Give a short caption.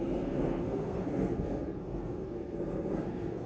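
Sydney Trains double-deck electric train running past along the station platform: a steady rumble of wheels and running gear, with light ticks as the wheels cross the rail.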